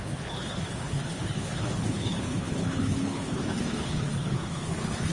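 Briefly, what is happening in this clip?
Busy city road traffic: a steady rumble of cars and motorcycles running past.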